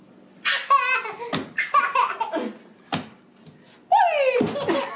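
A toddler and a woman laughing, with a loud falling 'woo' whoop about four seconds in and two short thumps of a bare foot stomping on the floor.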